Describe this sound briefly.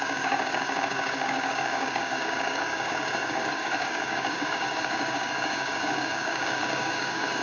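Two electric spinning wheels, an Electric Eel Wheel 4 and an Electric Eel Wheel 5, running together: a steady motor whine and hum made of several tones.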